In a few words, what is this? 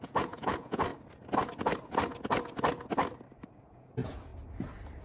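generator pull-start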